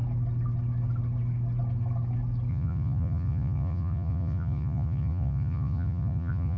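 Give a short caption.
Aquarium water and filter heard from underwater inside the tank: a steady low hum with constant churning, crackling water noise over it, unchanging throughout.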